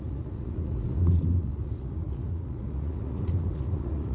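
Steady low rumble of a car's road and engine noise heard from inside the cabin while driving, with a brief louder swell about a second in.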